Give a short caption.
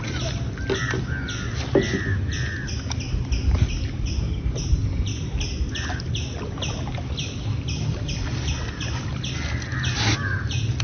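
Riverside ambience.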